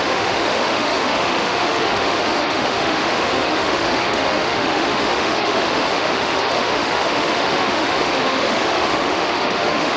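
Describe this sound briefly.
Water rushing steadily and unbroken through the open spillway gates of the Afobaka Dam, which are releasing excess water from an over-full reservoir.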